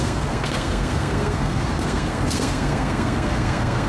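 Outdoor city background noise: a steady low rumble with a few short clicks scattered through it.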